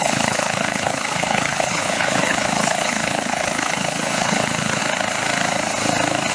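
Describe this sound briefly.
Airbus H135 rescue helicopter running on the ground with its rotors turning, a steady turbine whine with rotor noise, before lift-off.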